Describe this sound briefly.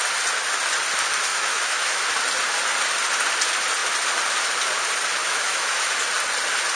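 Heavy rain falling steadily on awnings and a wet street.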